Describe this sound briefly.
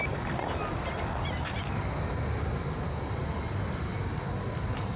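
Several sharp bangs over a steady low rumble.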